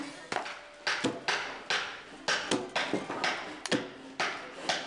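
Axe chopping into the end of a log to hew out a tenon: a run of sharp chops, about two a second.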